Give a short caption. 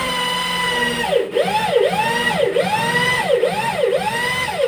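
Electric drill boring into the edge of a wooden door for a doorknob latch.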